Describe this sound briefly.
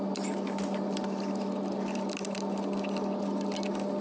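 A steady hum with a scatter of short, sharp plastic clicks and light rustling as fingers work a diesel injector's fuel return hose and its locking clip onto the connector.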